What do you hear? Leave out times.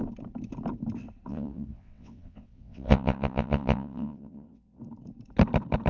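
Paintball markers firing.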